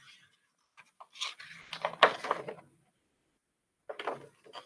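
Pages of a hardcover picture book being turned by hand: paper rustling and rubbing in two short bouts, the first the louder.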